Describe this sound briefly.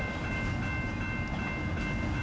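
CN intermodal freight train's cars rolling past close by, a steady rumble with wheel clatter on the rails. The grade crossing's warning bell rings steadily throughout.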